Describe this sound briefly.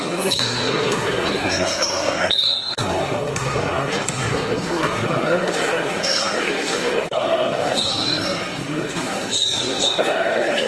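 Basketball game sound in a large gym hall: a basketball bouncing on the wooden court among players' voices.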